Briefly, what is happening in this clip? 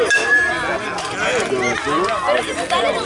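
Several voices talking at once, overlapping chatter with no single clear speaker.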